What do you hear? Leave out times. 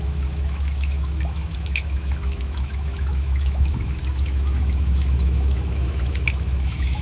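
Water trickling and splashing over a steady low rumble, with a few faint clicks.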